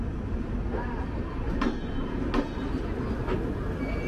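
Indian Railways LHB passenger coaches rolling past close by: a steady low rumble of wheels on rail, with about four sharp clacks as the wheels cross rail joints.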